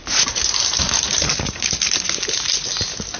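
Trading cards and torn foil booster-pack wrappers being handled, a dense run of small crinkles and rustles that starts just after the beginning.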